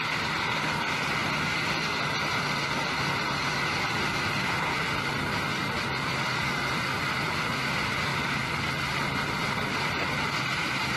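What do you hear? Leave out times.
Engine running at a steady speed under a rushing noise of wind or water.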